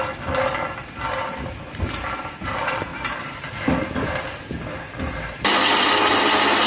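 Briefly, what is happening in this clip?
Panasonic electric mixer grinder running steadily, grinding dry-roasted makhana into powder.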